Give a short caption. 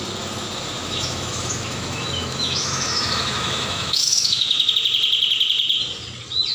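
Caged kapas tembak songbird singing in bursts of varied chirps and short whistled phrases.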